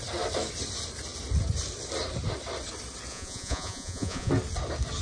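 Garden hose spraying water in a steady hiss while dog bowls are rinsed, with a few dull knocks as the bowls are handled.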